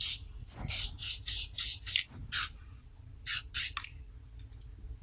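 Aerosol spray paint can sprayed in about ten short, quick hisses through a mesh stencil, the bursts stopping about three and a half seconds in.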